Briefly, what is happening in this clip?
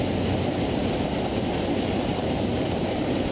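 Vervaet sugar beet harvester working in the field, heard close up at its lifting unit: a loud, steady mix of diesel engine and machinery running, with no change in pace.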